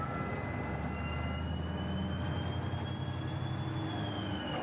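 Small boat's engine running steadily with a low rumble, with a thin whine that rises slowly and falls away about four seconds in.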